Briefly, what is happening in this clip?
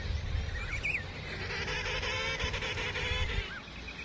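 A steady, rapidly pulsing sound with layered tones.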